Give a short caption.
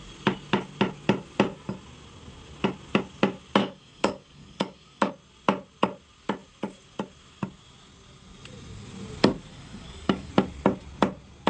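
Butcher's cleaver chopping through goat head and leg bones. A few single blows come first.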